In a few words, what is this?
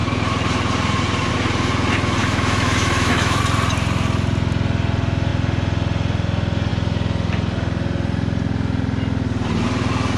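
ride-on mower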